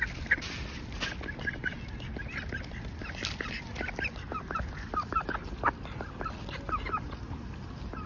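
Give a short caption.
Ducks giving soft begging calls: many short, repeated notes in quick succession over a steady low background noise.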